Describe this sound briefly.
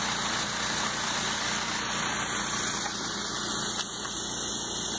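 Small gasoline engines on floating suction gold dredges running steadily, with creek water rushing underneath.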